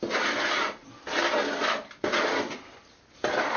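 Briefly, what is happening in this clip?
A trowel scraping and scooping mortar in a metal bucket.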